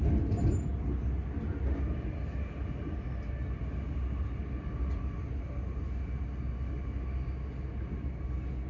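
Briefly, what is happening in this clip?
Class 385 electric multiple unit running, heard from inside the carriage: a steady low rumble with faint steady tones from the traction motors.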